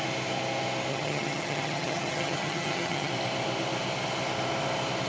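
Milling machine running steadily as a half-inch end mill cuts into a bronze crank arm, a constant machine hum with several steady tones.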